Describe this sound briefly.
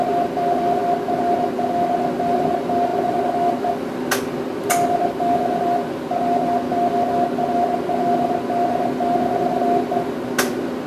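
CW sidetone from a transceiver.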